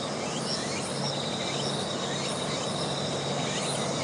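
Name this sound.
insect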